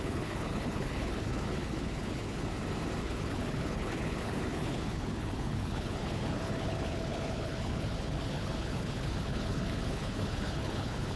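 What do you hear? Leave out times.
Helicopter rotor and engine noise heard from inside the cabin in level cruise flight: a loud, even drone heavy in the low end.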